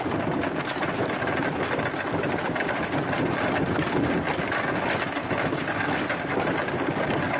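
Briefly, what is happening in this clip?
Horse-drawn wagon rolling along a gravel road: a steady rattle and crunch of the wheels and running gear, with metal harness hardware jingling.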